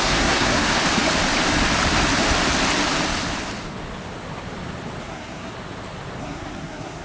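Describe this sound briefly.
Creek water rushing and splashing over boulders in a small rocky cascade, a steady watery rush.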